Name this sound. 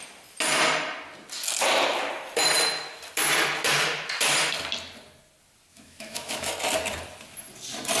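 glass tapping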